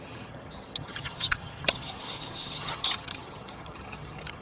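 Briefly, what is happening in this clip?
A cat crunching dry kibble.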